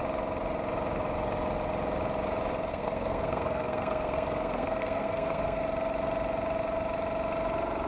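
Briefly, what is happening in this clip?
Small engine of a motorized homemade rail cart running steadily under way, its pitch creeping slowly upward, over a low rumble of steel wheels rolling on the rails.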